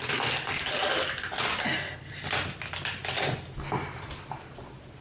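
Chef's knife chopping celery on a wooden cutting board: a quick, uneven run of knife strikes that thins out near the end.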